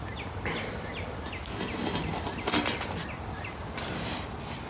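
Rubber jacket of a welder's flat three-wire power cord being cut and pulled apart into its separate wires: faint scraping and rustling, with a small click and then one sharper snap near the middle.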